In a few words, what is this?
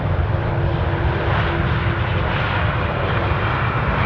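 jet airliner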